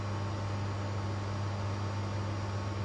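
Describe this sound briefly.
Metal lathe running steadily: a constant low hum with a few steady higher tones over an even hiss.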